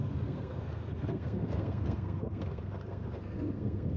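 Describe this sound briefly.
Small motorcycle engine running steadily while riding, with wind noise on the microphone.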